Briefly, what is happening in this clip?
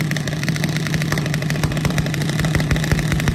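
Junior dragsters' small single-cylinder engines running steadily at the starting line.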